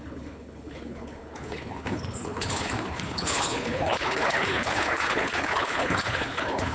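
A basketball bounces on a hardwood gym floor at the free-throw line. From about two seconds in, spectators' voices rise in shouts and cheers in the echoing gym as the shot goes up and players fight for the rebound.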